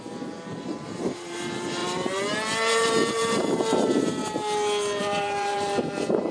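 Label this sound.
model aircraft engine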